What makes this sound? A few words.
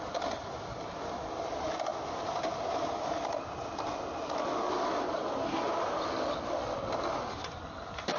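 skateboard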